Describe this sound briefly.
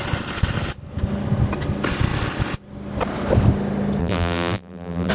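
Wire-feed welder arc on steel.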